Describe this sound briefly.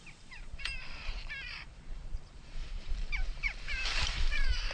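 Three shots from a Browning A5 12-gauge semi-automatic shotgun.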